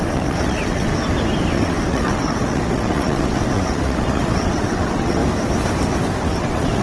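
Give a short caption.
Insects chirping outdoors: a high, pulsing chirp that repeats evenly and steadily, over a constant background hiss.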